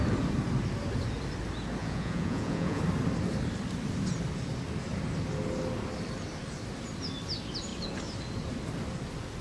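Outdoor ambience: a steady low rumble, with a few short high bird chirps about four seconds in and a quick cluster of them around eight to nine seconds.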